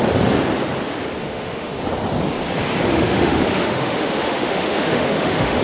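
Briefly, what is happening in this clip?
Ocean surf.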